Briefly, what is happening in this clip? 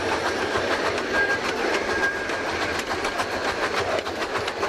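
A 15-inch gauge live-steam train running along the track: steady rolling noise and rail clatter, with a thin, steady high whine through much of it.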